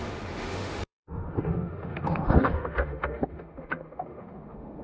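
A spring-fed trout stream heard through a camera held underwater: a muffled low rush of water with scattered clicks and knocks, the loudest about two and a half seconds in. It follows about a second of open-air rushing noise and a brief dropout at the cut.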